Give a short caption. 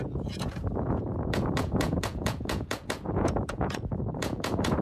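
Slater's hammer nailing round-ended slates onto a chimney's board sheathing.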